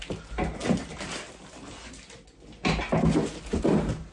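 Cardboard box holding a 70 lb heavy bag being handled and lifted upright: rustling and scraping cardboard, busiest in the second half, with a sharp knock near the end.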